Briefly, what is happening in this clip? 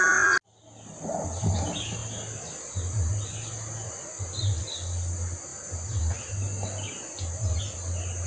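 Tree-canopy ambience.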